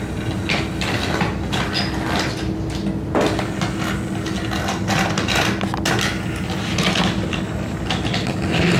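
Plastic Thomas & Friends TrackMaster toy trains being pushed by hand along plastic track, giving irregular clicks, knocks and rattles, with a faint steady hum underneath.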